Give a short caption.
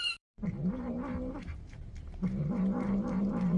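Domestic cat growling in long, low, wavering stretches, several in a row with short breaks, while it bites at a raw fish in a bowl: a possessive growl over food.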